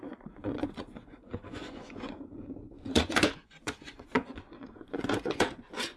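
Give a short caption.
Packing tape being cut on a cardboard toy box and the box handled: scattered clicks and rustles.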